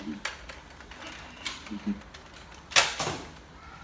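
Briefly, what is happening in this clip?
Sharp plastic clicks and clacks from a toy Nerf blaster being handled, a dozen or so spread irregularly, with a few brief murmurs from a child's voice.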